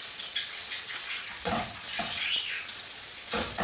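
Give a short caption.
Potatoes, onions and spices sizzling in oil in a non-stick frying pan while a slotted wooden spatula stirs and scrapes through them in irregular strokes, over a steady frying hiss. This is the spice mix being fried into potato stuffing.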